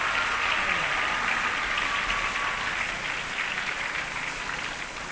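Audience applauding with a steady, dense patter of clapping.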